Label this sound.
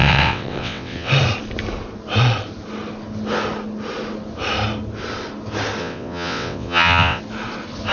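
breathing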